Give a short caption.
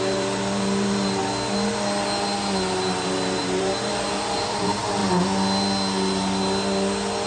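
Vacuum cleaner running steadily while its head is pushed back and forth over a thick rug: a steady motor hum with a high whine over the rush of airflow.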